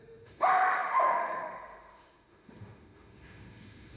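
A dog barks twice, about half a second apart. Each loud bark rings on and dies away slowly in an echoing, metal-walled shed.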